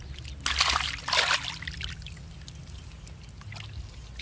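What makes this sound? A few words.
water splashing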